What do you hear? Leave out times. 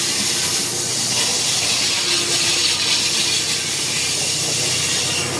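ACE commuter train's bilevel passenger cars rolling past at close range, wheels on the rails making a steady rushing noise.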